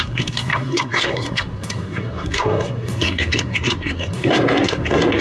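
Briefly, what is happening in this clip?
Irregular plastic clicks, ticks and light rattles from hands fitting a transfer case control module back onto its bracket and shifting the wiring harness around it.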